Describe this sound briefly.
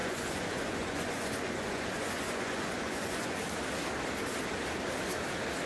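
Steady rushing of a river, with faint, quick repeated scrapes of a knife blade shaving thin curls from a wooden stick to make a feather stick.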